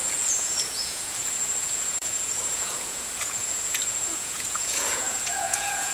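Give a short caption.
Domestic chickens clucking.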